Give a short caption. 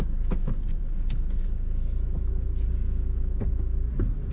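A vehicle driving over a rough track: a steady low rumble of engine and tyres, with frequent irregular rattles and knocks.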